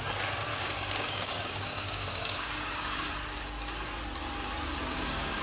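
Cordless drill running steadily as it bores into a plastic PVC pipe frame.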